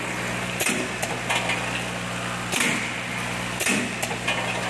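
Automatic packing machine running: its vibratory bowl feeder hums steadily while small round pieces rattle along the track, with a sharp clack from the machine every second or two.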